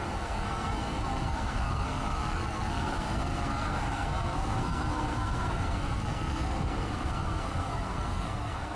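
Dual-sport motorcycle engine running steadily under load, pulling uphill in a low gear on a rough lane. Its note wavers slightly in pitch as the throttle changes, over a low rumble.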